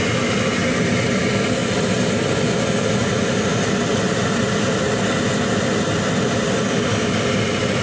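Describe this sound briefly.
A steady mechanical running noise, like a motor or fan, even in loudness throughout.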